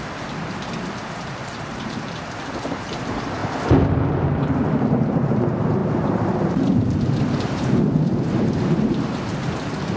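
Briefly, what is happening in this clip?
Heavy rain pouring steadily through a thunderstorm.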